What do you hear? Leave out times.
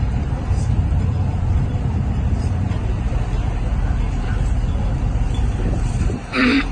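Steady low rumble of a boat's engine under way, with outdoor noise.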